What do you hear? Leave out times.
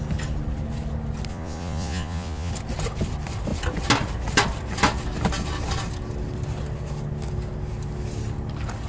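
Hand-tool work on an old exhaust muffler and pipe.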